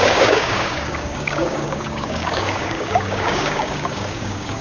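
A lead-weighted cast net (atarraya) splashes down on the river surface, a burst of splashing in the first half second. A low steady hum runs underneath.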